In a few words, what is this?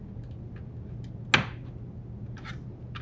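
drawer rail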